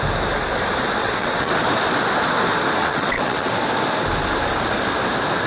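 Creek water flowing steadily, a little louder in the middle, with one brief click about three seconds in.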